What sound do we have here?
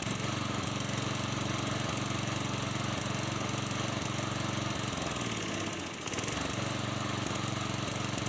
Sound effects > Other mechanisms, engines, machines
2007 era Briggs & Stratton Quantum 65 starting, sputtering, running and shutting off. This engine will most likely be parted (if there is anything good to part, honestly), since the valve seats are shot (hence the popping noises) and so is the cylinder. Recorded with my phone.
pop, sputter, engine, lawnmower, stall, lawn, run, starting, start, 4stroke, backfire, four-stroke, fourstroke, motor, machine, mower, stop